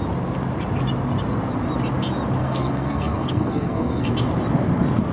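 Inboard engine of a boat running steadily as it motors slowly past, with seagulls giving several short calls over it.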